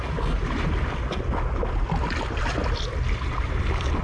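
Small sea waves lapping and splashing against rocks, with scattered little splashes, over a low rumble of wind on the microphone. There is one thump right at the start.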